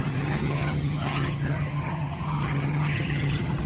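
Motocross dirt bike engines running during a race, heard as a steady, slightly wavering low drone.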